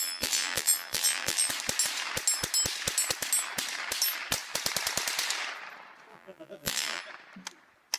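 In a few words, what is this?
rifle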